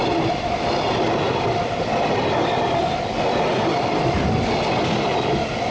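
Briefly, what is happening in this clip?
JR Freight container train, hauled by an EF66 electric locomotive, passing close by at speed.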